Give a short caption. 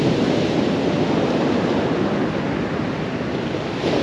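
North Sea surf breaking on a beach.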